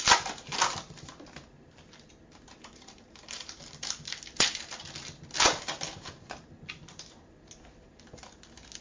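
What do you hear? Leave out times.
Foil trading-card pack wrappers being torn open and crinkled by hand, with cards handled on a table.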